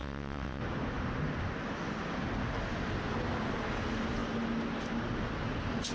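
Steady street traffic noise from passing and nearby cars. A low steady hum joins about halfway through.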